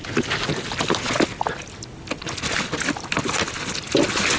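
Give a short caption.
Plastic bubble wrap crinkling and rustling as it is handled and pulled off a cardboard box, in irregular crackles with a few sharp snaps.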